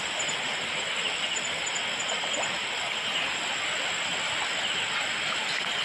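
Steady rush of shallow stream water, with a few faint ticks and one sharper click about five and a half seconds in.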